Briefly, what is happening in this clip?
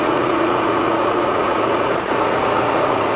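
Nissan 240SX heard from inside the cabin at highway speed: a steady engine hum with road and tyre noise.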